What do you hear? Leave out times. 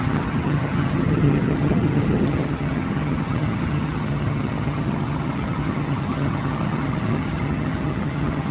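Heavy diesel truck engines running as the vehicles pull away at low speed, a deep steady note that shifts in pitch as they move off.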